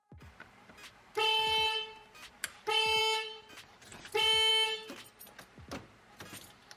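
Car horn sounding three short blasts, each about half a second long and about a second and a half apart. Light clicks and knocks come between the blasts.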